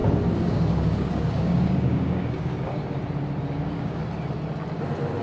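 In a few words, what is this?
tractor engine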